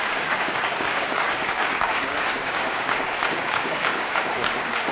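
Audience applause from a large seated crowd: many hands clapping steadily, fading slightly toward the end.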